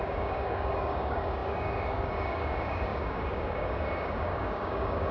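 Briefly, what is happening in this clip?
Boeing 737-800 BBJ2's CFM56-7 turbofan engines running at taxi power as the jet rolls along the taxiway and onto the runway: a steady jet whine over a low rumble.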